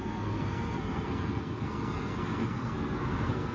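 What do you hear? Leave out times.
EMD GP40-2 diesel locomotive with a turbocharged 16-cylinder engine working as it pulls a freight train.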